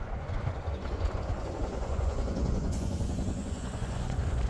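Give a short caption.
Heavy diesel semi truck descending a steep grade on its engine brake: a loud, steady, rapid staccato rattle from the exhaust that carries on as the truck passes close by.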